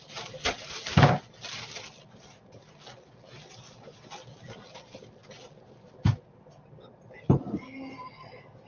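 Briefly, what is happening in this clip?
A plastic bag rustling as celery is wrapped and put away, with four knocks of things being set down.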